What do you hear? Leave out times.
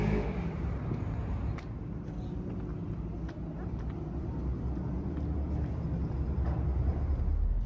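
Outdoor street ambience: a steady low rumble of traffic with people's voices in the background and a few faint clicks.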